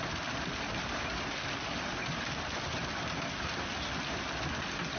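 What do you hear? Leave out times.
Hail pelting down: a dense, continuous clatter of hailstones hitting the ground and nearby surfaces, mixed with the rush of heavy rain.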